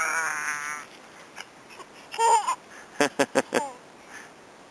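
A toddler babbling: a long high, wavering squeal at the start, a short call about two and a half seconds in, then a quick run of short syllables just after three seconds.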